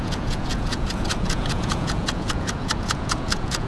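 A CKG beach sand scoop being shaken to sift sand out of its basket, with a quick rattle of clicks, about five or six a second. The dug target, a bottle cap, is among the sand.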